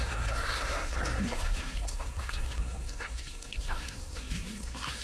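Water trickling and dripping in small irregular splashes close to a small boat, over a steady low rumble.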